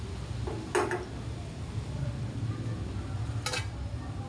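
Aluminium saucepans clanking against a steel gas stove as they are set down and moved: a sharp metallic clank about a second in and a lighter one near the end, over a low steady hum.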